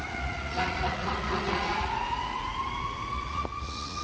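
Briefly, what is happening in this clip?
Fire engine siren sounding one slow wail.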